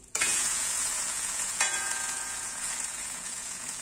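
A ragi-vegetable flatbread sizzling in sesame oil on a hot cast-iron tawa. The sizzle starts suddenly about a third of a second in as the uncooked side is turned down into the oil, then eases slowly. There is a single sharp click of the metal spatula against the pan a little under two seconds in.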